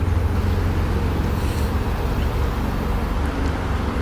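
Steady low outdoor rumble with a soft even hiss over it, and no distinct event standing out.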